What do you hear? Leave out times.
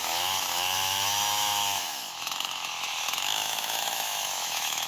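Stihl chainsaw cutting into a felled log, its engine revving up and down again and again between long steady stretches at high speed.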